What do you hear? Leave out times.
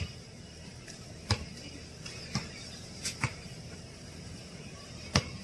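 A basketball bouncing on a concrete court and striking the hoop as it is dribbled and shot.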